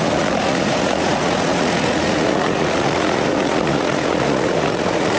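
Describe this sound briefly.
SRN4 hovercraft under way on its air cushion: its four Rolls-Royce Marine Proteus gas turbines running and its pylon-mounted propellers and lift fans blowing, a loud, steady rush of propeller and turbine noise.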